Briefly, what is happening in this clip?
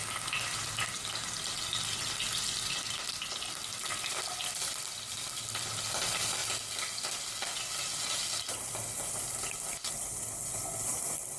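Sliced onions frying in hot oil in a pan.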